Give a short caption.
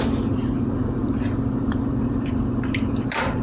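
Water poured from a cup into a hot frying pan of sautéed spinach and onions.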